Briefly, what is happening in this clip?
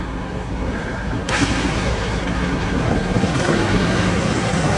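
Bajaj Pulsar NS 200's single-cylinder, liquid-cooled engine running with the radiator cap off, to purge air from the freshly refilled cooling system.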